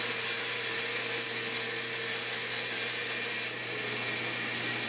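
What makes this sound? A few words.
bandsaw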